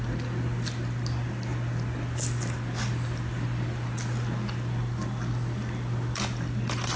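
Close-up eating sounds of chargrilled oysters being slurped from the shell and chewed: sparse wet mouth clicks and smacks, with a cluster of them near the end, over a steady low hum.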